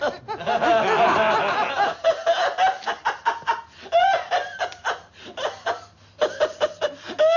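Two men laughing heartily: a loud burst of laughter about half a second in, then a long run of short laughing pulses, a few a second.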